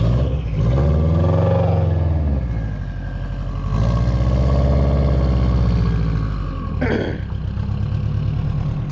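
Subaru WRX's turbocharged flat-four engine revved twice while parked, each rev climbing and dropping back to idle, loud, with a lot of turbo sound. A short whoosh comes about seven seconds in.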